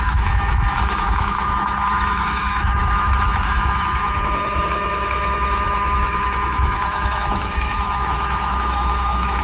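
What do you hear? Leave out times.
Small electric motor of a toy sewing machine running with a steady whine.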